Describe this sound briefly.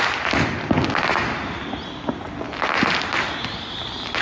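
Fireworks going off.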